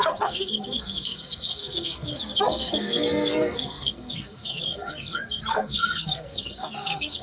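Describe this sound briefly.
A brood of chicks peeping constantly in a high, dense chatter, while the mother hen clucks now and then.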